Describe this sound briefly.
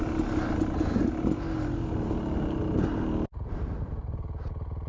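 Yamaha YZ250F dirt bike's four-stroke single engine running under way on a rough trail, heard close from the bike, its revs rising and falling as the rider works the throttle.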